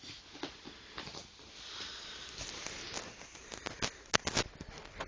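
Staffordshire Bull Terrier puppy sniffing and scrabbling at its fabric dog bed, with scattered light taps and a quick run of sharp taps about three and a half to four and a half seconds in.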